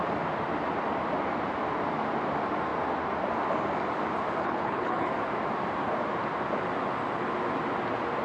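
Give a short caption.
A taxiing F-35 fighter's jet engine whines steadily with a few high tones.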